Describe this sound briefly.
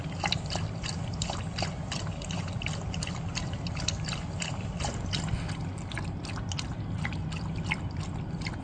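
Dog lapping ice water from a plastic bowl.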